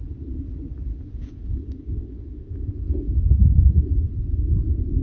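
Wind buffeting the microphone: an uneven low rumble that swells about three and a half seconds in, with a few faint clicks.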